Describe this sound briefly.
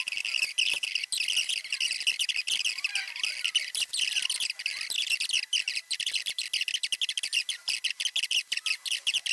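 Dense, rapid high-pitched chirping of a group of small birds.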